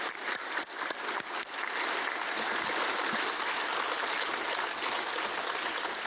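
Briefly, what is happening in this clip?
A roomful of people applauding.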